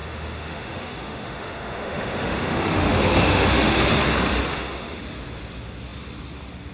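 A road vehicle passing by: tyre and engine noise swells over a couple of seconds, is loudest about three and a half seconds in, then fades.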